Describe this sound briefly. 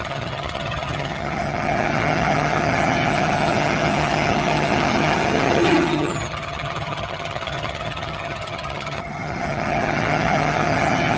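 Miniature Massey Ferguson 385 model tractor running under load as it pushes a levelling blade through sand.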